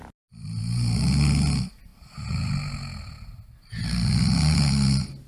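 A sleeping puppy snoring in slow, even breaths: a loud snore, a softer one, then another loud one, each about a second and a half long.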